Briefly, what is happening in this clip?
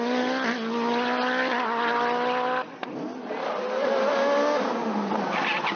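Sport-prototype hillclimb race car engine at full throttle.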